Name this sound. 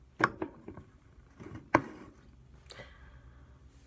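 soda can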